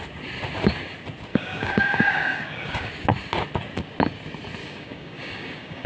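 A few sharp knocks and clicks at irregular intervals, about a second apart, from the phone being handled against the pipe rail it rests on, over a quiet outdoor background. A brief faint tone sounds near the middle. No kite hummer is heard.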